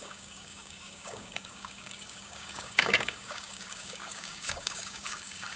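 Scattered light knocks and small water sounds aboard a bass boat, with one louder sharp knock or splash about three seconds in.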